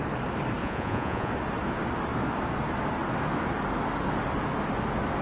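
Steady, even jet engine noise across the airfield, with a low rumble underneath and no single event standing out.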